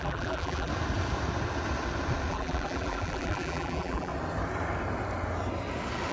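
Handheld blowtorch flame running steadily against a paste-coated piece of cardboard, a continuous roar and hiss. The hiss dulls for a couple of seconds past the middle as the card is moved off the flame.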